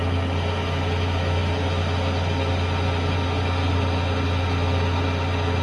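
Kearney & Trecker milling machine with a rotary head running steadily, its end mill cutting the top face of a cast aluminium intake manifold: a steady low hum with steady whining tones above it.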